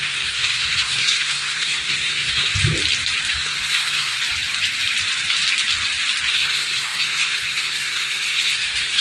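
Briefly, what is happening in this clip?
Steady rain falling, a dense even hiss with many small, sharp drop strikes scattered through it.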